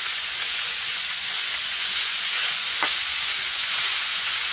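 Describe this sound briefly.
Beef short ribs searing on an iron griddle plate: a steady hissing sizzle, with a few sharp clicks scattered through it.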